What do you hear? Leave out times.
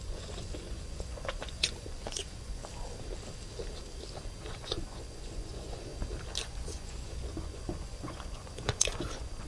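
A person chewing a mouthful of chicken biryani close to the microphone, with wet lip-smacking and sharp mouth clicks scattered throughout.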